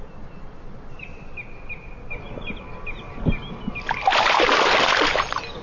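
A grass carp being released into a lake, splashing the water as it kicks away: one loud splash about three and a half seconds in, lasting about a second and a half.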